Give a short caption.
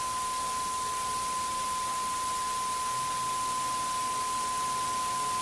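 A faint, single pure tone held perfectly steady at one pitch with no break, like a 1,000-cycle line-up test tone, over a low hiss.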